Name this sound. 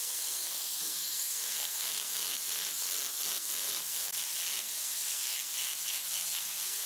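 angle grinder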